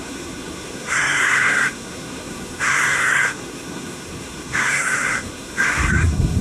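A crow cawing four times, each caw harsh and about two-thirds of a second long, spaced a second or so apart. A low rumble starts near the end.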